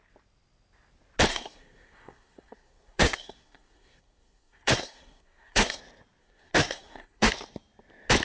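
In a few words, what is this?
rifle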